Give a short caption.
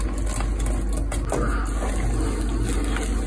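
Sliced jalapeño rings being slid and pushed off a cutting board with a wooden spoon into a pot of hot sugar syrup: faint scattered patter and light ticks.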